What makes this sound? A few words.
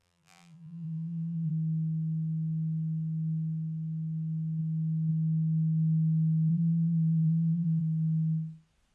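tuning fork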